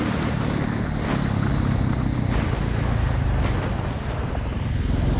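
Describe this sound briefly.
Dirt bike engine running under way, heard from the rider's helmet.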